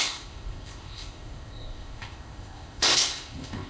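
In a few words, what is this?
airsoft pistol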